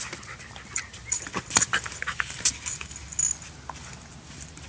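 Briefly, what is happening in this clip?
A Brittany puppy and a big white long-haired dog play-wrestling on patio tiles: irregular soft scuffles and light clicks.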